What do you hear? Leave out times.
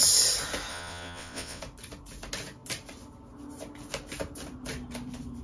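A deck of oracle cards being shuffled by hand: a run of quick, light card snaps and flicks.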